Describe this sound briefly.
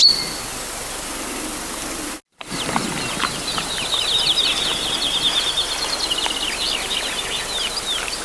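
Songbirds singing, one quick high trilled phrase after another.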